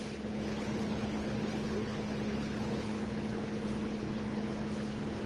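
Steady mechanical hum of room machinery, a low drone with a hiss over it, like a fan or air cooler running. Right at the end, one sharp click as a snooker cue strikes the cue ball.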